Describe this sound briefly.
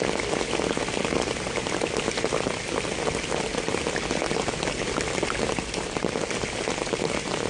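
Steady rain falling on a hard surface: an even hiss made up of many separate drop strikes, a few of them louder than the rest.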